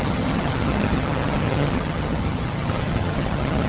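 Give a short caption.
Baltic Sea waves breaking and washing over a rocky shore and stone breakwater, a steady rush of surf that swells louder now and then as bigger waves come in.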